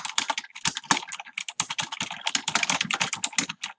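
Typing on a computer keyboard: a quick, even run of key clicks, several a second, with a brief pause near the end.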